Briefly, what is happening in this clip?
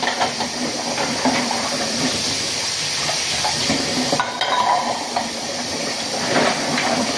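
Ceramic bowls and plates clinking and clattering against each other as they are hand-washed in a sink, over the steady rush of running tap water.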